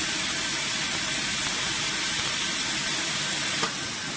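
Steady hiss of a running PET bottle water filling line. A faint click comes about three and a half seconds in, after which the hiss is a little quieter.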